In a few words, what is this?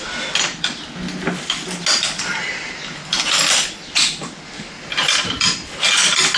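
bicycle parts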